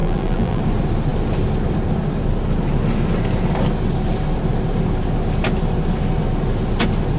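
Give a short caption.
New Holland tracked excavator's diesel engine running steadily as it digs soil, with a few short knocks from the bucket and boom working.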